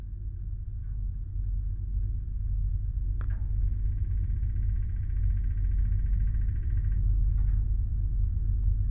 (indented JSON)
{
  "title": "Utena, Lithuania, loops of rusty wire",
  "date": "2018-09-20 18:50:00",
  "description": "debris. some loops of rusty wire. contact mics.",
  "latitude": "55.52",
  "longitude": "25.58",
  "altitude": "98",
  "timezone": "Europe/Vilnius"
}